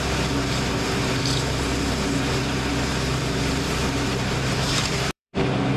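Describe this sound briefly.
Loader engine running steadily under working load while scraping manure slop down a concrete barn alley.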